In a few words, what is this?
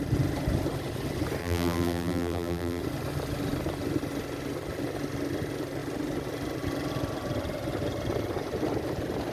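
motorbike engine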